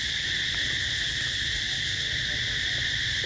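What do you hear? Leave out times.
Steady chorus of insects, a continuous shrill, high-pitched drone that holds without a break.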